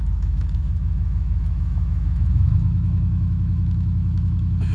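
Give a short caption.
Motor vehicle engine running steadily with a low rumble while driving.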